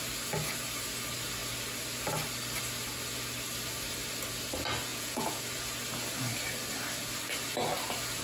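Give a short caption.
Sliced onions sizzling in a pan over medium-high heat, a steady hiss as they sweat down.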